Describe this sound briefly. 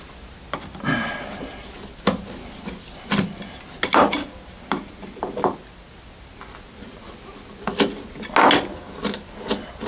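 An old wooden fillister plane being taken apart by hand: irregular knocks and clicks of wooden and metal parts being handled and set down on the table, with rubbing and scraping between them and a couple of quieter pauses.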